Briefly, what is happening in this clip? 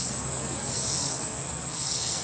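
Insects chirping.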